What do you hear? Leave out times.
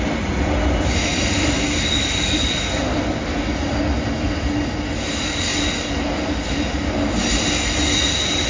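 A Queensland Rail NGR electric passenger train pulling away along the track: wheels squealing in high, thin tones that come and go over a steady rumble, which eases slightly as the train recedes.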